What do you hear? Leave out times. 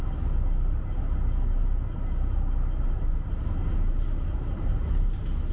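Heavy engine running with a steady low rumble.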